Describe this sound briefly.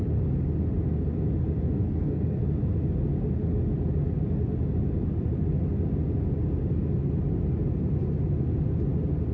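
Steady cabin noise of an Airbus A321-200 in flight, heard from a seat in the cabin: an even low rush of engines and airflow.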